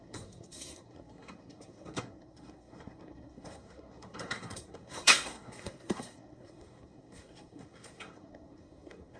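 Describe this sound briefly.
Scattered light clicks and ticks, irregularly spaced, over a faint steady hiss as a small model Stirling engine is heated for another start.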